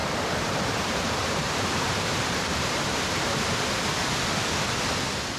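Steady rushing roar of Amicalola Falls' cascading water, fading out at the very end.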